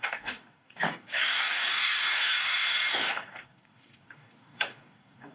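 Cordless drill-driver spinning for about two seconds as it backs out a Phillips screw, a steady whine that dips in pitch as it stops. Light clicks of handling come before and after it.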